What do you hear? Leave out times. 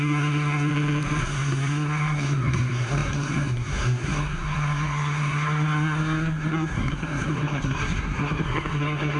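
Two-stroke Yamaha KT100 kart engines running in a pack, heard from on board one kart.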